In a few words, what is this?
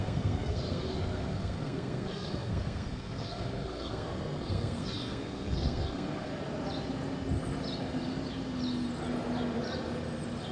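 bird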